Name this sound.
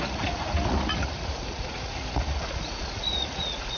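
voices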